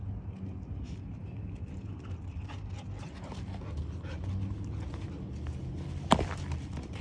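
Footsteps crunching on dry, loose dirt, a run of soft scuffs and clicks, with one sharp knock about six seconds in.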